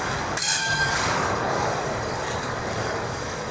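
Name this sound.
freight train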